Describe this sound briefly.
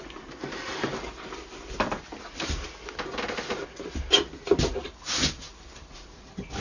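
Scattered clicks, knocks and rustles from handling a large plastic bottle.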